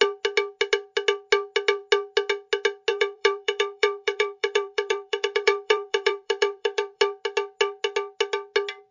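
A cowbell-like metallic tone struck rapidly and a little unevenly, about six strikes a second, each ringing briefly at the same pitch.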